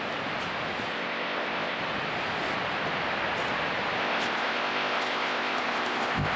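Steady rushing hiss of Upper Whitewater Falls, a distant waterfall heard across the gorge, even and unchanging throughout.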